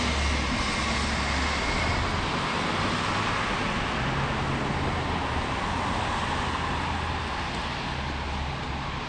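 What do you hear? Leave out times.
City street traffic.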